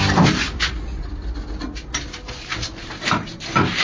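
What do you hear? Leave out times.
Scattered sharp clicks and knocks of hard objects.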